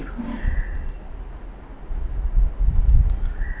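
Computer mouse clicks: two about a second in and a few more near three seconds, over a low hum.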